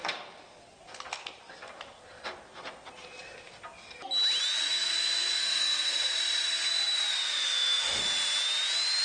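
A few scattered knocks and clicks, then about four seconds in a DeWalt cordless drill starts and runs steadily with a high whine, drilling pilot holes through steel electrical conduit. Near the end the whine dips slightly in pitch and comes back up.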